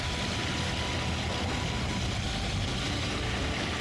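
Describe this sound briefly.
Sailboat's inboard engine running steadily under way, mixed with a steady rush of wind and water past the hull.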